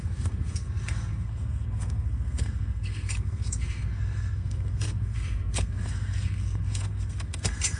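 A broad, flat steel paring blade shaving the sole of a donkey's hoof, making irregular sharp scrapes and clicks over a steady low rumble.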